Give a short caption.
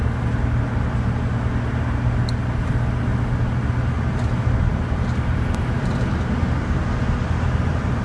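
A car driving at highway speed, heard inside the cabin: a steady low hum of engine and road noise.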